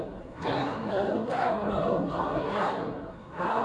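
A congregation reading scripture aloud in unison in Vietnamese, many voices together, with two short pauses between phrases: one about half a second in and one near the end.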